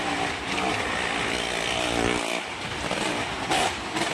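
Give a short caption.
A car engine and a motorcycle engine running hard as they circle the wooden wall of a well-of-death drum. It is a loud, continuous engine din whose pitch rises and falls as the riders work the throttle.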